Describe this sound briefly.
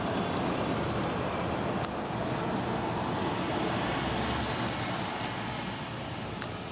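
MTA city transit buses running through the terminal, with a few short air-brake hisses.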